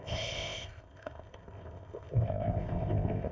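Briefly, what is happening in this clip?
Diver breathing underwater through a regulator.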